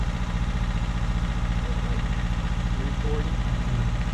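Mini excavator engine running steadily with an even low pulse.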